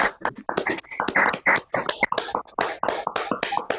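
Several people clapping over a video call, dense, uneven and overlapping hand claps.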